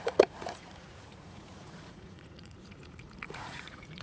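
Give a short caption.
Handling noise of camp coffee gear.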